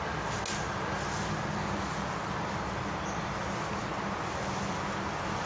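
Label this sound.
practice sword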